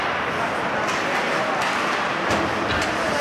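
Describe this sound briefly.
Ice hockey rink din: a steady wash of spectators' voices and skating noise, with a few sharp clacks of sticks and puck along the boards.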